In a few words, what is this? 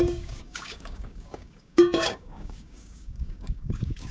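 grater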